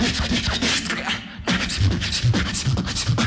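A beatboxer performing through a handheld microphone and PA: a fast, dense rhythm of sharp percussive hits over deep bass tones. The rhythm breaks off briefly about one and a half seconds in, then drops back in.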